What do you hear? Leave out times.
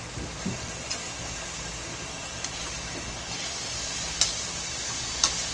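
Sinantulan, santol simmered in coconut milk, sizzling steadily in the pan as the coconut milk cooks down and its oil separates out.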